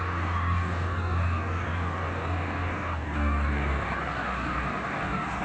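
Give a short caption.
1997 New Holland 8670 MFWD tractor's six-cylinder diesel engine running steadily as the tractor drives across grass.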